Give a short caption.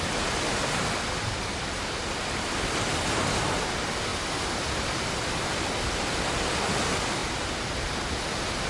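Heavy ocean surf.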